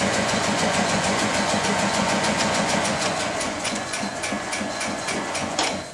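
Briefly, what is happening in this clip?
Artisan 5550 industrial leather sewing machine, fitted with a speed reducer, top-stitching leather boot tops: the motor and needle run in a steady rhythm of stitches.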